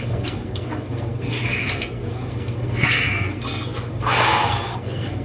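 A man's forceful breaths during weight curls: three sharp, noisy exhales, the last the longest and loudest, over a steady low hum.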